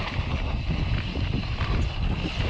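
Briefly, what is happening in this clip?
Wind buffeting the microphone and the rumble of mountain-bike tyres rolling over a dirt trail while riding, an uneven gusting noise.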